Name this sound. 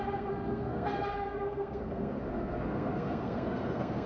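subway train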